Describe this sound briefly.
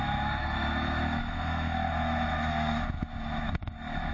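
BMW K75's inline three-cylinder engine running under way on the motorcycle, its pitch rising and falling several times as the revs go up and down.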